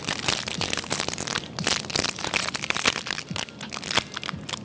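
Plastic Snickers chocolate-bar wrappers crinkling and crackling as two people tear them open by hand, a dense run of sharp crackles.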